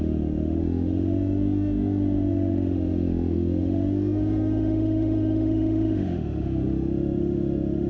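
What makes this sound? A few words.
ATV engine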